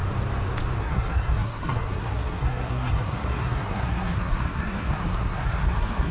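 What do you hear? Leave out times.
An engine idling steadily, a low even hum, with a few faint clicks over it.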